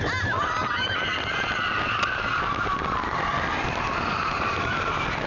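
Riders screaming on a moving mine-train roller coaster, long drawn-out high screams over the steady rumble and wind of the running train, with one sharp click about two seconds in.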